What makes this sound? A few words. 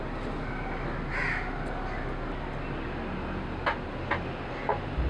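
crow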